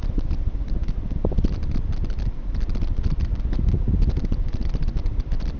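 CEC Spinner ceiling fan running, its airflow buffeting the microphone in a loud, fluttering low rumble, with faint scattered clicks.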